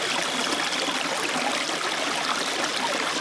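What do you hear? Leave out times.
Shallow river water running steadily over stones, a continuous rushing hiss.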